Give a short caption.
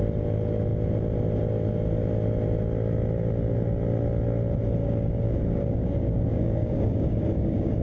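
Motorcycle engine running steadily on the move, its pitch holding level with a few brief dips and shifts from throttle changes.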